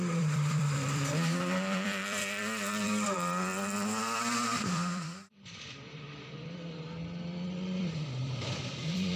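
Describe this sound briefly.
Rally cars at full attack on a gravel stage, their engines revving hard, rising and dropping through gear changes and lifts, with loose gravel spraying under the tyres. There are three separate passes, each cut off abruptly.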